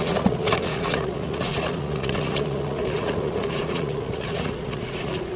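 Footsteps crunching and scraping through frozen snow, an uneven run of short crackly steps over a steady low hum.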